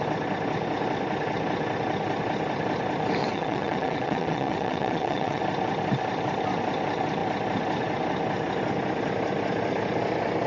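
Boat-hauling truck's engine idling steadily.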